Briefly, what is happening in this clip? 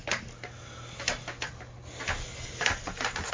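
Handling noise.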